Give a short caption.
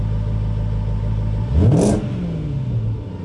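Jaguar XFR's supercharged 5.0-litre V8 starting up through its quad exhausts.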